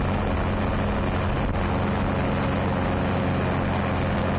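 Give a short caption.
Loud, steady drone of an aircraft engine in flight, one constant pitch throughout, with wind rushing over the microphone.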